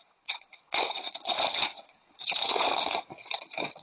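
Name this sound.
foil wrapper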